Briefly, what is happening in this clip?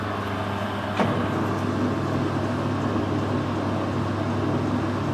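Metal lathe running, with a tap in a tailstock collet chuck cutting a thread into a spinning aluminium-alloy bar; a steady machine hum.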